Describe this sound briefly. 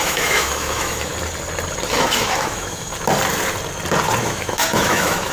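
A metal ladle stirring rice through boiling spiced water in a cooking pot. It scrapes repeatedly and clicks now and then against the pot over a steady bubbling hiss.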